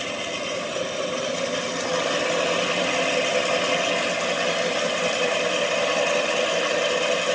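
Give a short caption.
Metal lathe running.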